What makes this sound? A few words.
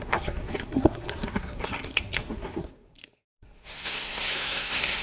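eating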